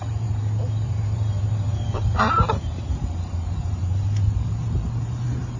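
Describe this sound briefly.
Duck quacking in short calls.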